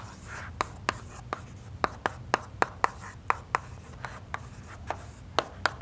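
Chalk writing on a chalkboard: a quick series of short chalk taps and strokes, about three a second, as letters are written.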